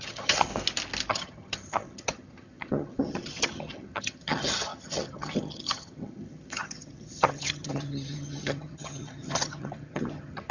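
Close-miked eating of Indian sweets: bites and chewing with wet mouth clicks, coming as irregular short clicks and a few longer smacking bursts.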